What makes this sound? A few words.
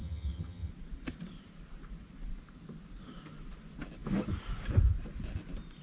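insects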